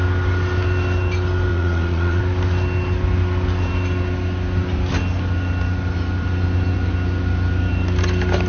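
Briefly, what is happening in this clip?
Steady low hum of an engine or machine running, with a few faint clicks.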